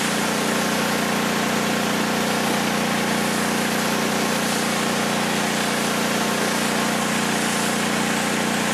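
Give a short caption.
Gas engine of a Hot Boss 4000 PSI hot water pressure washer running steadily.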